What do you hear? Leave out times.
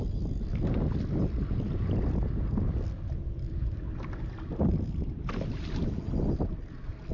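Wind buffeting the microphone in a steady low rumble, with irregular slaps and splashes of water against a kayak.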